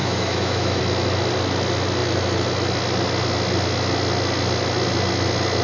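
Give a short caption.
Compressor of a TCL window-type air conditioner running with a steady low hum. It has been started by bypassing its thermostat, the fault that kept it from running.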